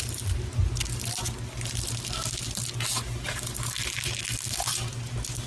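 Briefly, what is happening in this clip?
Foam-bead slime being poked and squeezed.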